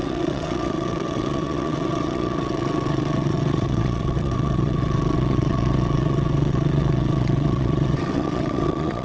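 Motorcycle engine running at low, steady revs as the bike rides slowly through snow, with a thin steady whine above the engine note. The revs rise a little about three seconds in and drop back about eight seconds in.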